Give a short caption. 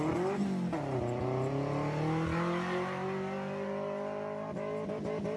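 Off-road 4x4 engine revving under load as it drives past on a dirt track.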